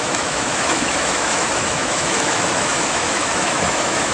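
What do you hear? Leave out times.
Rushing water of a small river rapid, a steady whitewater rush.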